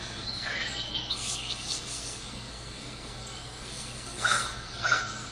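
Outdoor nature ambience: quick high bird chirps about a second in over a faint steady low hum, with two short louder sounds near the end.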